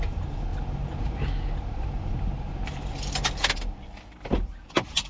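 Car engine running, heard from inside the cabin, then switched off about three and a half seconds in. Keys jangle in the ignition as it is turned off, and a thump and a few clicks follow near the end.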